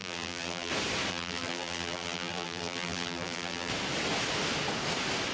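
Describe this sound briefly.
R160A-2 subway train pulling out of the station and running past close by: a loud, steady rumble of steel wheels on rail with clicks over the rail joints.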